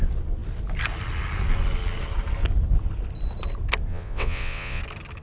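A cast with a baitcasting reel: the spool whirs for about a second and a half as line pays out, then sharp clicks as the reel is engaged and the handle turned. A steady low wind rumble on the microphone runs underneath.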